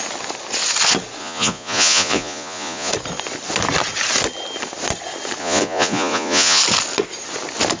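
Cold Steel Norse Hawk tomahawk chopping limbs off a dead tree: a string of sharp strikes into the wood at an uneven pace, roughly one every half second to a second.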